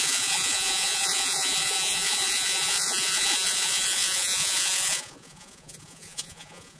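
A power drill spinning a 1/4-inch reamer through the bore of a Delrin adapter to clean up the hole: a steady whirr that cuts off suddenly a little past four and a half seconds in, followed by a few faint clicks.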